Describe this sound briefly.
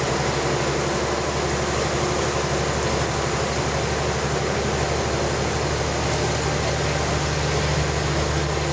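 Diesel railcar's engine and running gear heard from inside the carriage as the train climbs the grade.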